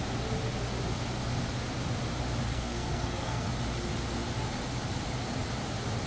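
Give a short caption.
Steady rushing of indoor artificial waterfalls pouring into a large aquarium pool, with a low hum underneath.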